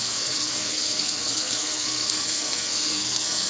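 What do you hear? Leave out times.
Water from a garden hose spray nozzle hitting the metal lid and front panel of a gas grill: a steady hiss of spray spattering and running off.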